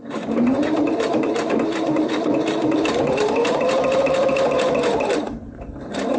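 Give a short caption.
Computerized sewing machine stitching a seam through quilted cotton: after a couple of clicks it starts up.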